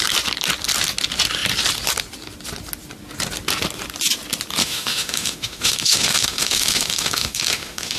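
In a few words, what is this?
plastic bag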